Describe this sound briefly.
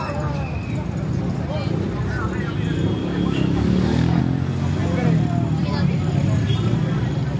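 Busy city street.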